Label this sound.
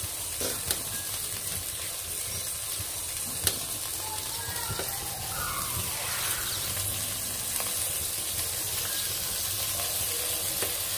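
frying oil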